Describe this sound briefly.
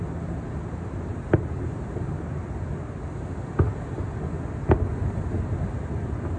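Distant fireworks shells bursting across the harbor: about six sharp, separate bangs spread over the stretch, heard over steady wind and city traffic noise.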